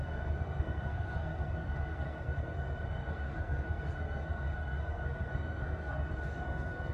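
Union Pacific Big Boy No. 4014 steam locomotive and a diesel locomotive rolling slowly past: a steady low rumble with a steady high-pitched whine over it, and a single sharp click near the end.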